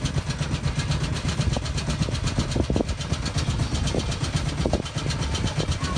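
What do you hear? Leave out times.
Halcyon 23 yacht's inboard engine running steadily with an even low beat as the boat motors along under power.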